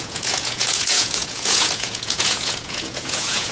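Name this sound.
plastic packaging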